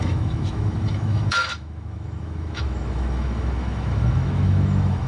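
A chrome headlight bezel being test-fitted against a car's front end: a single sharp metallic click about one and a half seconds in, and a fainter click about a second later. A low, steady rumble runs underneath.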